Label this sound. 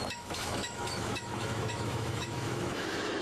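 train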